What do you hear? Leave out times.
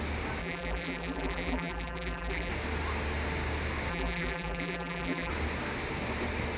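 Indian Railways Rajdhani Express passenger train moving along the platform as it departs: a steady rumble of the train rolling past.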